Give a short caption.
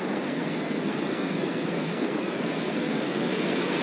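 Ocean surf breaking and washing up the beach in a steady rush, with a few brief sharper hisses as waves break.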